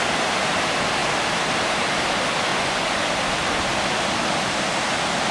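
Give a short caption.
Ocean surf washing steadily onto a sandy beach.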